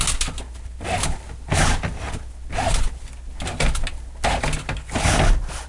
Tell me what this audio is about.
Push-up blinds on a window being open and shut, occasionally rattling against the frame
blind, blinds, rattle, window, pane, open, clatter